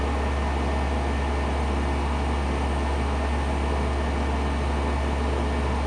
Montreal: Landsdowne Ave (Westmount) - Landsdowne Ave (Westmount)
equipment used: Marantz
Landsdowne street apartment building large central air conditioner unit